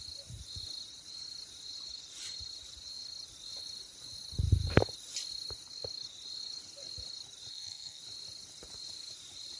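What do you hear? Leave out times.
Crickets chirping in an even, steady rhythm over a constant high insect hiss. A few short knocks break in.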